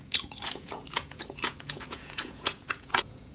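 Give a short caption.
Close-miked chewing of raw seafood.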